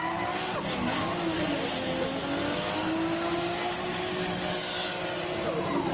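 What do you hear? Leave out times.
Drift cars' engines revving hard, pitch sweeping up and down over and over, under a rough hiss of spinning tyres during smoky donuts.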